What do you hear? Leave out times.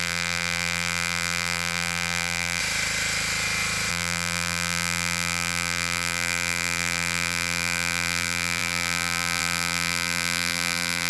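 Lombardini 8 hp single-cylinder engine of a Valpadana walk-behind cultivator running steadily as it tills soil.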